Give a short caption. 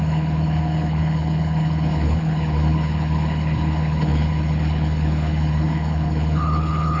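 Bobcat T110 compact track loader's diesel engine running steadily.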